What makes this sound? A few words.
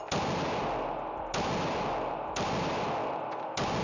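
pistol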